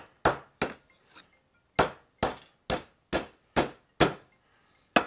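A wedge being hammered into the slot of a wooden hammer handle to lock the head on: a steady series of sharp blows about two or three a second, with a short pause after the first few, then a quick flurry of blows near the end.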